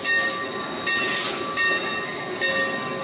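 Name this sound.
steam whistle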